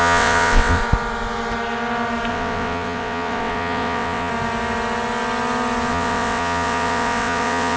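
Camera drone's propellers buzzing at a steady pitch while it hovers. A few sharp knocks about half a second in.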